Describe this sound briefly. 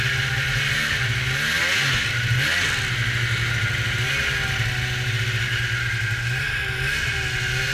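Polaris SKS 700 snowmobile's two-stroke twin engine running at a steady cruise under the rider.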